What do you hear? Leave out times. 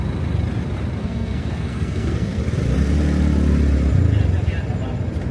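City street traffic: cars passing on the road.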